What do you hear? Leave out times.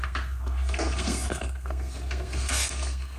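Generator control panel being handled and pressed back into its housing: scattered light clicks and plastic rubbing as wires are tucked behind it.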